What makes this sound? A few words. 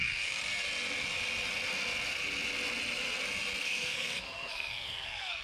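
angle grinder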